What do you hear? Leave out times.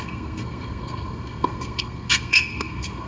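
Tennis ball being struck by racquets and bouncing on a hard court.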